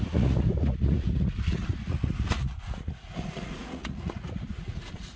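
Fabric seat cover rustling and scraping as it is pulled and stretched over a truck seat cushion, over a low rumble of wind on the microphone. There is a sharp click about two and a half seconds in.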